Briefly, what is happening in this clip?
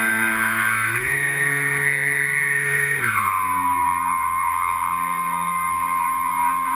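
Twin brushless electric motors and propellers of a Multiplex Twinstar RC plane whining, heard from on board.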